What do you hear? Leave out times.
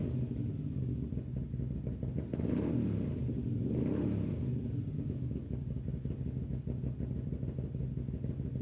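A 2021 Moto Guzzi V7's air-cooled transverse V-twin runs through an Agostini short exhaust with the dB killers removed.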